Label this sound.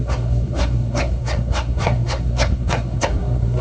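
cotton swab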